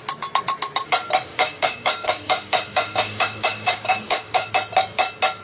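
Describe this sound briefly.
Copper pot being hand-hammered: a rapid, steady run of light hammer blows on the copper, raising a dimpled finish.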